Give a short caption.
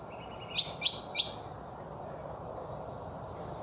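Bohemian waxwings calling.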